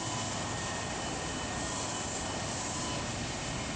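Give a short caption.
McDonnell Douglas MD-80's rear-mounted Pratt & Whitney JT8D jet engines running steadily as the airliner taxis: an even jet rush with a thin, steady high whine.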